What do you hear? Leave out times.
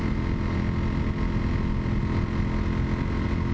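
Ducati 996's L-twin engine running at steady revs.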